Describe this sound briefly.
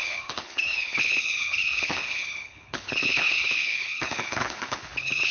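Consumer fireworks firing in quick succession during a finale.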